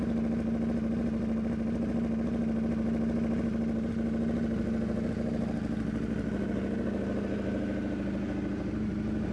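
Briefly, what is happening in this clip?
Indian FTR 1200's V-twin idling steadily through a Toce low-mount full exhaust system with its dB killer fitted.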